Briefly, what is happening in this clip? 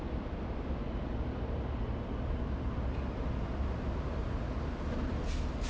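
London Underground District Line S7 Stock train pulling out of the station, its traction motors whining in several rising tones as it gathers speed over a steady rumble.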